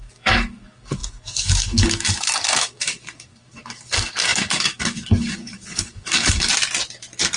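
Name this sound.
trading cards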